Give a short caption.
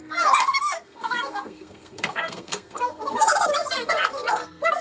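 Indistinct voices in short stretches over a steady low hum.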